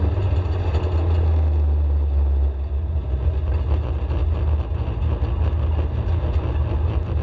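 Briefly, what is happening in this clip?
Four-cylinder race engine of a VW Scirocco stock car heard from inside the cockpit over a heavy low rumble, its note rising and falling as the car goes round the oval.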